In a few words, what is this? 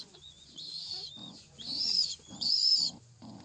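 pigeon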